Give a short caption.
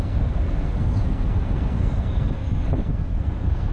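Car driving slowly, with road noise and wind buffeting the microphone making a steady low rumble.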